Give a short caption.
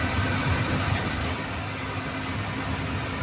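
Bus engine running steadily under way, heard from inside the cab, with road noise.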